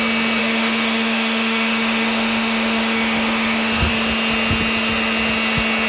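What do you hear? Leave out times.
A high-speed electric motor runs steadily with a constant whine over a loud hiss.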